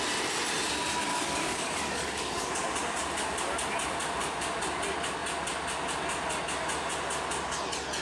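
CSX freight train rolling past, its cars' wheels clicking steadily over the rail joints at about five clicks a second over a rumble.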